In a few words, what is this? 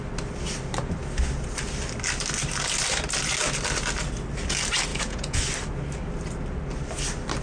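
card pack wrapper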